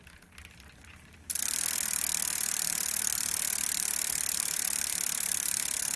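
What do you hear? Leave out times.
A bicycle's rear single-speed freewheel ticking rapidly and steadily as the wheel spins.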